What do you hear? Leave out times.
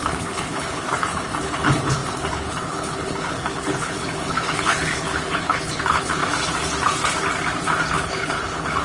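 Hot corn oil sizzling, with many small irregular crackles as food fries in it, over a faint steady hum.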